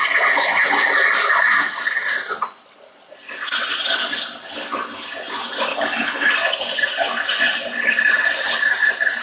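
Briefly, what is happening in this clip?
Johnson horizontal metal-cutting bandsaw cutting through steel stock.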